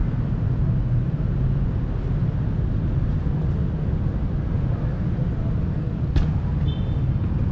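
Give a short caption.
Steady street traffic and road noise heard while riding a mountain bike through city streets, with wind rumbling on the microphone.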